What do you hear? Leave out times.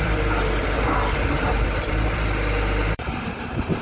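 Diesel engines of heavy construction machinery, mostly hydraulic excavators, running steadily in several clips cut one after another.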